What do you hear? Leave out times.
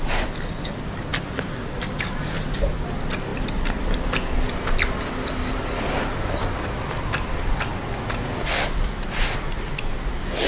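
Eating Shin Ramyun instant noodles: chewing, with several short, loud noodle slurps.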